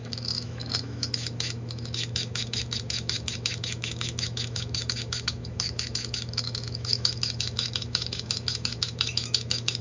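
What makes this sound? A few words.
knife chopping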